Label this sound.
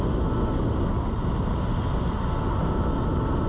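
electric dirt bike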